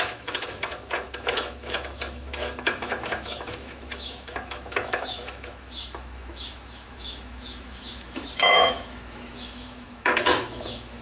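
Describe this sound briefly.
Steel parts of a lathe tool post and quick-change tool holder clinking and tapping as the holder, washer and nut are fitted by hand.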